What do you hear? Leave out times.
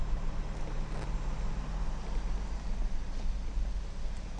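Steady low engine rumble of a heavy vehicle such as a diesel truck.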